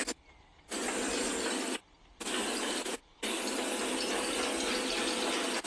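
Steady hiss-like noise of running plastic cap production machinery, broken by three brief dropouts to near silence in the first half.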